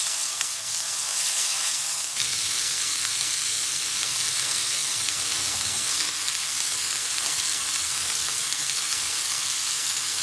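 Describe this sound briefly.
Cubed chicken and chopped garlic sizzling in oil in a nonstick frying pan over a gas burner, stirred with a spatula.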